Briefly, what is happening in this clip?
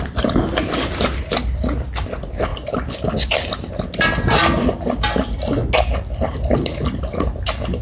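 Miniature Bull Terrier mother eating from a steel bowl while her puppies suckle beneath her: irregular small clicks, chewing and smacking sounds, with a few louder ticks.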